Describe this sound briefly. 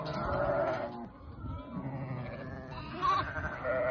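A mob of ewes and lambs bleating, several calls overlapping.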